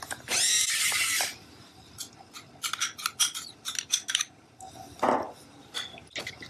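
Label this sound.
food preparation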